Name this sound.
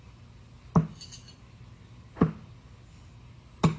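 thrown knife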